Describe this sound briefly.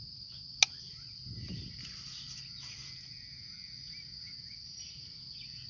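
A steady high insect drone, like crickets, under a few light handling sounds.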